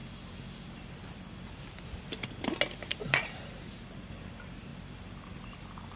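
A metal kettle being lifted and its lid taken off: a few sharp clinks and knocks between about one and a half and three seconds in, over a steady faint background.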